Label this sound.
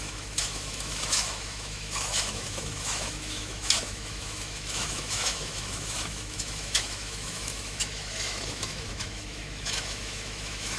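concrete pump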